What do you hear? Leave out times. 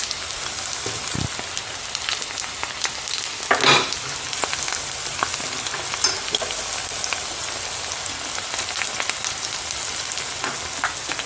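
Egg frying in oil in a nonstick pan.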